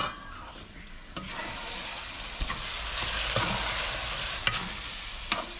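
Onion and tomato masala sizzling in a metal pot as it is stirred with a steel spoon. The sizzle swells in the middle, and the spoon clinks and scrapes against the pot about five times.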